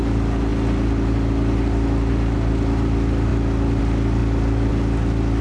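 The engine of a motor launch running steadily at constant speed, an even hum with no change in pitch, with a hiss of water and wind over it.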